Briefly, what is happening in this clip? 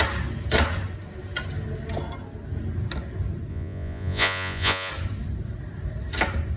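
Kitchen knife cutting a white onion on a cutting board: irregular sharp knocks of the blade hitting the board, often in quick pairs, with short pauses between cuts.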